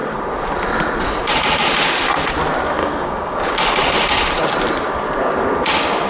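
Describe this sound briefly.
Airsoft guns firing in bursts.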